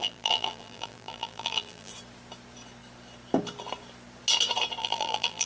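A steel nut being threaded by hand onto the center bolt of a bubble wheel balancer's aluminum head: irregular small metallic clinks and rattles that ring briefly in the metal bowl, with a knock about three and a half seconds in and a quicker run of clinks soon after.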